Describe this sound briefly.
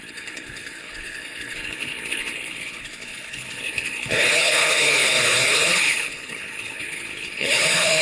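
Husqvarna 346XP two-stroke chainsaw idling between short bursts to full throttle, about eight in all, as it cuts through cottonwood limbs.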